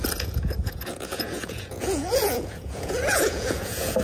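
The zipper of a soft rifle case being pulled open along its length, giving an uneven rasping run.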